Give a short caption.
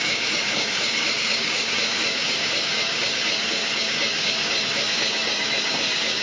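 Cordless drill-driver running a bit into OSB board.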